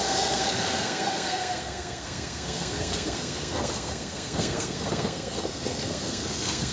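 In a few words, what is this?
freight train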